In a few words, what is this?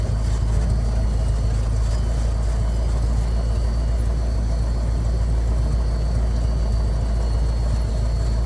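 aircraft engine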